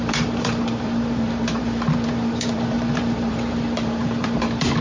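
Scattered small clicks and taps of a container being handled while its top is worked loose, with one sharper click near the end. A steady low hum runs underneath.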